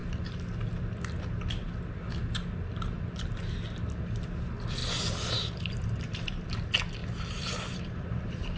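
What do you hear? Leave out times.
Close mouth sounds of someone eating instant noodles: slurping noodles and chewing.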